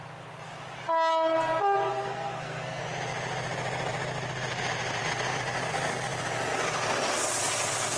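Class 68 diesel-electric locomotive sounding its two-tone horn, one note then a second, about half a second in, then its engine and wheels growing steadily louder as it runs through the station at speed. Its Caterpillar V16 diesel is working hard, loudest near the end as the engine passes.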